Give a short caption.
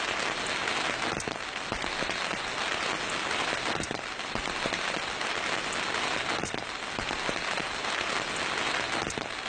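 Steady rain falling, with frequent sharp, irregular drop impacts close by.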